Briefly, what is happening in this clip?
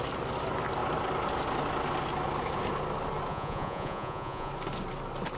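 City bus engine running steadily, a constant low drone with an even rumble.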